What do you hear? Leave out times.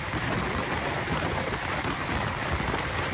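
A moving train heard from an open carriage window.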